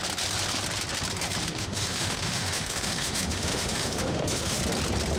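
Aluminium foil and banana leaves being folded and crumpled by hand into a parcel: a steady, dense crinkling crackle of fine clicks.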